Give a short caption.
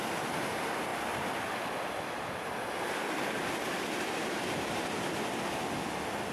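Surf of a slightly stormy sea breaking and washing up a pebble beach: a steady rush that swells and eases with the waves.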